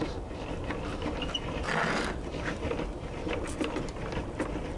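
Hands handling a table saw: a short rustle about two seconds in and a few light clicks near the end, over a steady low rumble.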